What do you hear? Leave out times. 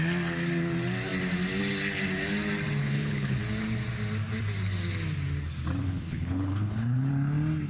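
Old wreck-race cars' engines revving hard on a dirt track, the pitch climbing and dropping over and over as they accelerate and lift off.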